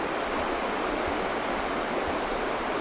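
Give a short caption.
Steady rushing of a rocky forest stream, its level jumping up or down abruptly several times, with a few faint high chirps over it.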